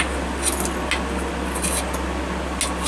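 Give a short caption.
Metal spoon tapping and clinking against glass tumblers and a bowl as lemon pieces are spooned in: about eight sharp, separate ticks spread out, over a faint steady low hum.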